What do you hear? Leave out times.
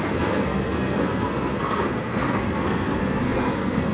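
Freight train of tank cars and covered hoppers rolling past close by: a steady loud rumble of steel wheels on rail, with a running patter of clicks as the wheels cross rail joints.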